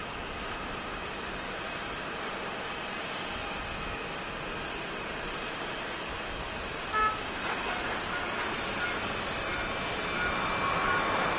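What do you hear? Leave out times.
Boeing 777-300ER's GE90-115B jet engines at takeoff power.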